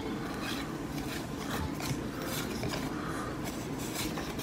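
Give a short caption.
A stack of baseball trading cards being flipped through by hand: faint, irregular card-on-card slides and flicks, heard over a low, steady hum.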